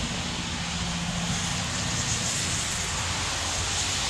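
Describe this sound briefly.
Amtrak passenger train of stainless-steel coaches rolling away along the electrified main line, a steady rumble and rail noise with a low hum.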